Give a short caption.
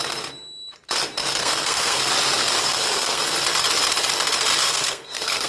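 Cordless drill driving a hole saw through a steel tube.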